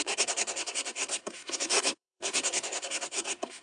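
Pencil scribbling on paper in quick, scratchy strokes, with a short break about two seconds in, stopping abruptly near the end.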